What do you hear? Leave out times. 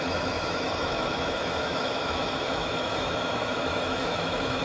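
Oxygen-and-gas lampworking torch burning with a steady hiss.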